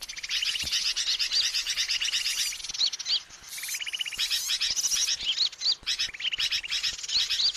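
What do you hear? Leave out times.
Dense chorus of many small songbirds chirping and twittering at once, a mixed-species bird-lure recording.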